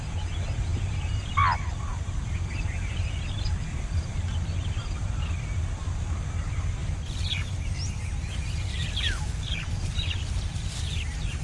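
Wild grassland ambience: a steady low rumble with scattered short bird calls, one descending call about one and a half seconds in and several quick high chirps in the second half.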